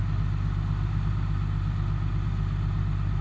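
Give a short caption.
Heavy diesel engine of a bulldozer or dump truck running steadily at idle, low and even, with no revving.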